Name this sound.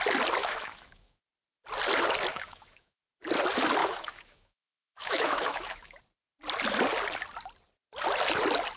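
water splash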